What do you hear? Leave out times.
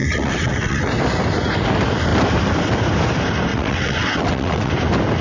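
Heavy wind buffeting the microphone from the open window of a moving train, with a loud, steady rush and low thumping over the train's running rumble.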